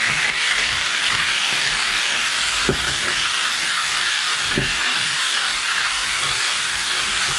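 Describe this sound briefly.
Fish frying in a pan of hot cooking oil: a steady sizzle.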